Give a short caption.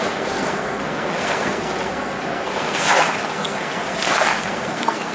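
Small waves lapping and splashing at the water's edge, with wind on the microphone.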